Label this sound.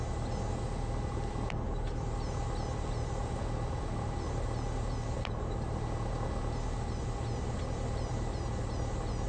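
aircraft engine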